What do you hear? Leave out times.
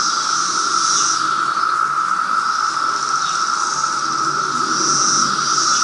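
Loud chorus of a periodical cicada brood: a steady drone held at one pitch.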